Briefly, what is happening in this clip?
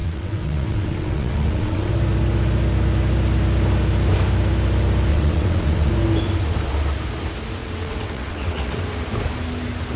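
Cabin sound of a London double-decker bus under hard acceleration.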